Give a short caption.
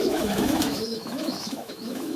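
A flock of domestic pigeons cooing in a wooden loft, many overlapping low coos.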